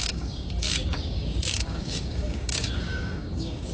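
Socket ratchet wrench clicking in short strokes, about once a second, as the bolts of a CVT transmission oil pan are tightened down.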